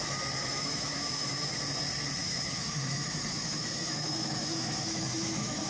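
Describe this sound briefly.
Hornby OO gauge J94 0-6-0ST model tank locomotive running along the track with a short rake of wagons.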